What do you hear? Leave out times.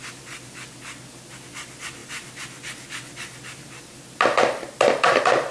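An orange being zested on a handheld grater.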